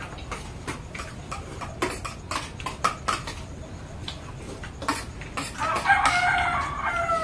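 A rooster crows once near the end, a long call that drops in pitch as it finishes. Before it are light clinks and taps of spoons on plates as people eat.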